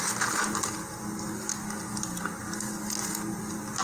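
Scattered light clicks and crinkles as a clear plastic parts bag holding fins, shock cord and parachute is picked up and handled, with a sharper click near the end.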